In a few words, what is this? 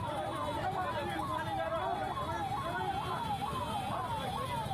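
siren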